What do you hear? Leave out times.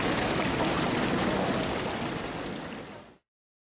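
Steady rain falling and splashing on a wet stone square, a dense even hiss of water.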